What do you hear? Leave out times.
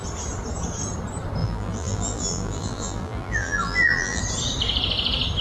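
Wild birds chirping and calling over a steady low background rumble.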